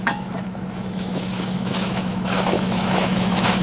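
Bed linen and a cotton blanket rustling as a patient manikin is rolled onto its side, growing louder toward the end, over a steady hum.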